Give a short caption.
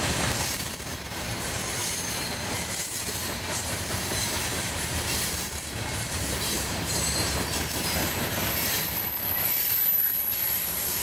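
Freight train cars rolling past close by: a steady rumble and clatter of steel wheels on rail.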